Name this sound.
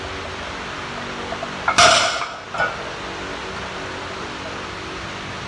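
barbell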